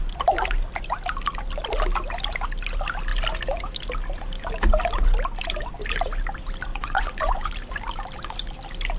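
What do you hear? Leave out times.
Running water trickling and gurgling steadily as a dense, irregular patter of small bubbling splashes over a low rumble.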